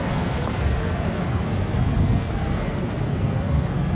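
Beach ambience: wind rumbling on the microphone, uneven and low-pitched, over a steady wash of distant surf.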